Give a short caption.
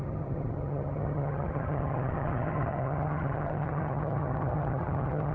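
Boeing 747-8's four jet engines spooling up to takeoff thrust, heard from a distance.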